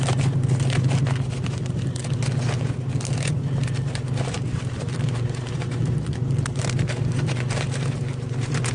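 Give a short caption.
Woven plastic rice sack crinkling as it is handled and cut with scissors, with irregular snips and rustles over a steady low hum.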